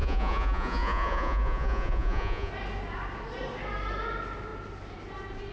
S-Bahn Station, Berlin-Buch - station ambience, school class entering station
Berlin Buch S-Bahn station, school kids entering the station. Walk from street level up to the platform and into the train.
(Sony PCM D50, DPA4060)